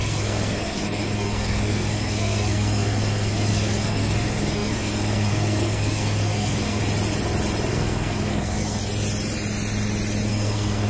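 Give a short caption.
An HAL Dhruv military helicopter running on the ground with its rotors turning: a loud, steady turbine and rotor noise with a constant low hum.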